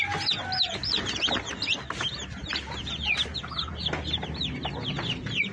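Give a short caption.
Native chicken chicks peeping continuously: many short, high, falling peeps in quick succession. A few lower calls and occasional knocks are mixed in.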